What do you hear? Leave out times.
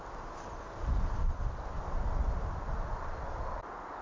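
Outdoor field ambience: birds calling in several short bursts over a steady rushing background.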